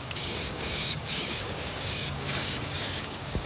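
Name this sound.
spray can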